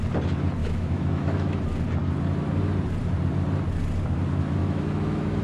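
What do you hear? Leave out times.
RC scale crawler trucks driving over dirt and rock, with a steady engine-like drone that rises and falls in pitch with the throttle. There are occasional clicks and knocks from the wheels on the ground.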